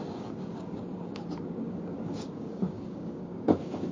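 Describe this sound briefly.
A few light, sharp taps and knocks of handling noise over quiet room tone.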